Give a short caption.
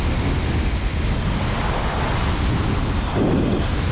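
Steady wind buffeting the microphone while riding an electric motorcycle along a road, drowning out the nearly silent hub of the electric drive.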